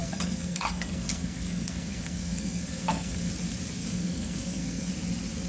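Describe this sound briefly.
Steak and masa picadas sizzling on a flat-top griddle, with a few sharp clacks of metal tongs and spatula against the griddle, over a steady low hum.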